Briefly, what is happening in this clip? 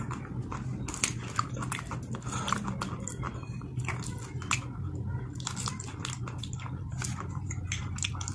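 A person chewing a mouthful of grey paste close to the microphone.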